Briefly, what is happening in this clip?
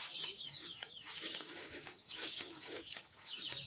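A steady, high-pitched drone of insects.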